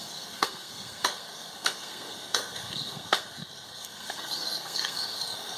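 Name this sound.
knocking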